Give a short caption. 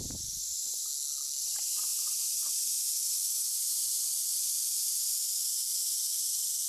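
Prairie rattlesnakes rattling their tails: a loud, continuous high buzz.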